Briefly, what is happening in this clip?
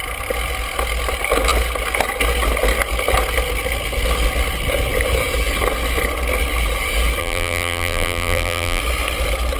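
Mountain bike ridden over a dry dirt and gravel singletrack, heard through a handlebar-mounted GoPro housing. There is a continuous rumble of tyres and frame vibration, with frequent small rattles and knocks as the bike bounces over the rough ground.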